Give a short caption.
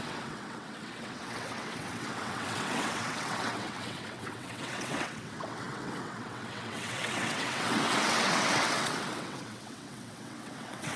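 Small waves breaking and washing up a sandy beach.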